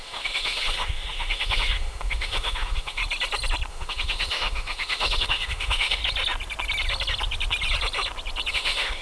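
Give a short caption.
Birds chirping steadily, a dense run of high calls through the whole stretch.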